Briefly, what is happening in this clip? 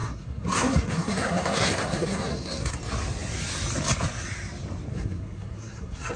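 A cotton canvas tent door being opened and rolled back by hand: the fabric rustles, with a zipper and short scrapes and knocks.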